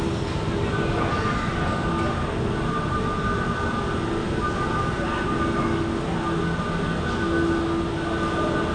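Disney Skyliner gondola station machinery running: a steady mechanical rumble with a whine that comes and goes as the cabins are carried through the station on its tire conveyors.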